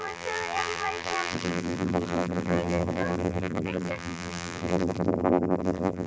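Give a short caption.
Wind rushing over a camcorder microphone while skiing down a snowy slope, in swells that rise and fall with several abrupt changes.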